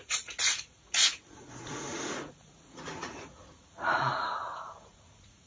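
Finger-pump spray bottle of sage room spray misting in about five quick hissing puffs in the first second or so, followed by slow deep breaths drawing in the scent, the longest about four seconds in.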